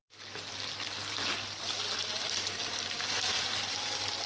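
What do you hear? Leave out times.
Spiced beef frying down in a thick, dark masala in a nonstick pan, sizzling and crackling as a wooden spatula stirs it. This is the dry-frying (kosha) stage, where the liquid cooks off and the meat browns.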